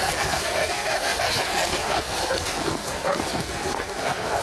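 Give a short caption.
A large pack of St. Bernard dogs being walked on pavement: many short clicks and scuffs of paws and footsteps over a steady outdoor background.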